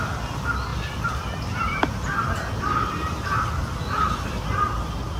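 Crows cawing in a quick run of short, evenly spaced caws, with a single sharp click about one and a half seconds in.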